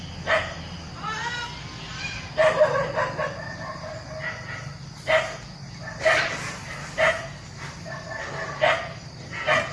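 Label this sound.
dog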